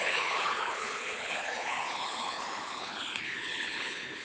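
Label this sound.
gas hose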